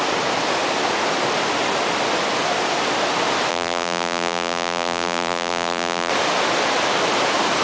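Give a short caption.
Steady rush of a waterfall and the rocky mountain stream below it: a constant hiss of falling and tumbling water that grows slightly louder as it goes on.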